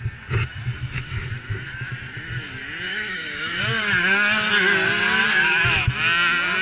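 KTM 85 two-stroke motocross bike engine being ridden hard, its revs rising and falling again and again as the rider works the throttle. It gets louder over the second half.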